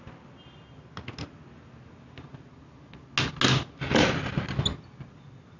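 Audio cable's rubber jacket being handled and scraped with a utility cutter during stripping: a few light clicks, then a short run of scraping, rubbing strokes about three seconds in.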